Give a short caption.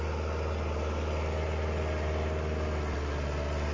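Farm tractor engine running steadily under load as it pulls a tillage implement through a flooded, muddy rice paddy, with a deep continuous hum.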